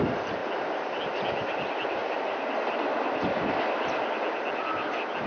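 Steady outdoor background noise with a fast chirping call repeating about five times a second, and a few soft low thumps.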